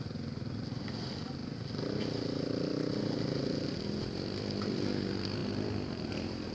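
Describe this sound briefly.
Pickup truck's engine revving as it strains to pull a loaded trailer through mud.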